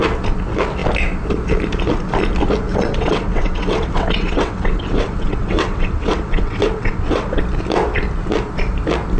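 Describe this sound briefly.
Close-miked chewing and biting of food: a dense, continuous run of small wet clicks and crunches.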